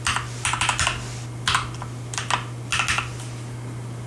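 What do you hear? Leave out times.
Typing on a computer keyboard: irregular runs of quick keystrokes with a few short pauses, over a steady low hum.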